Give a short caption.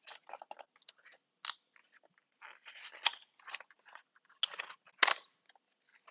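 Packaging being opened by hand: irregular crinkling and crackling with small clicks, coming in uneven bursts.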